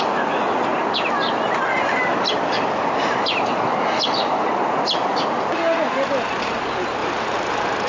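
Outdoor park ambience: a steady background murmur of distant voices and city noise, with small birds giving short high chirps about once or twice a second.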